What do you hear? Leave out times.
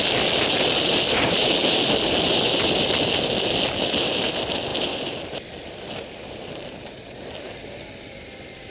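A motorcycle being ridden, its engine running under a heavy rush of wind on the microphone.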